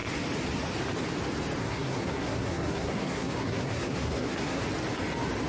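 A steady rushing noise with no clear pitch, holding an even level throughout, with a few faint clicks.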